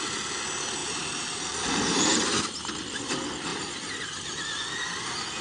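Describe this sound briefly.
Traxxas Summit RC truck's electric motor whining as the throttle is worked, the pitch rising and falling in repeated bursts.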